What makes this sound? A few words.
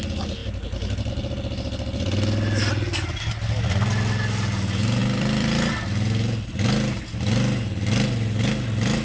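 ATV engine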